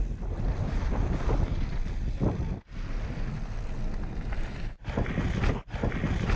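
Wind buffeting an action camera's microphone during a fast mountain-bike descent, with the low rumble of tyres over a dirt trail. The noise breaks off sharply four times.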